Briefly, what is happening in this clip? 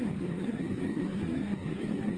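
Twin-engine RC model plane's motors and propellers running steadily in cruise, heard from a GoPro mounted on the aircraft. A steady rushing drone of prop wash and air over the camera, with a faint steady whine above it.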